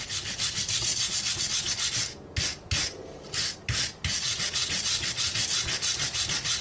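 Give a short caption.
Rapid back-and-forth scraping with a hand tool on the top of a lead-acid ATV battery.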